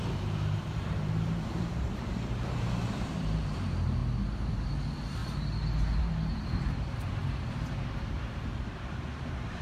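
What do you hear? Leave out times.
Outdoor yard background of vehicle engines and traffic.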